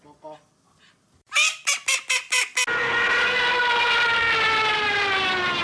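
White domestic duck quacking loudly about six times in quick succession, after a few faint calls. Then a long, loud whistle-like tone sets in and slides slowly down in pitch.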